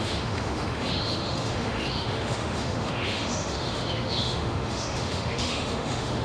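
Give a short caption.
Songbirds chirping and singing in many short, overlapping calls throughout, over a steady background hiss of outdoor noise.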